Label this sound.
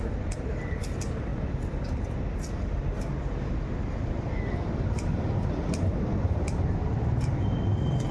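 traffic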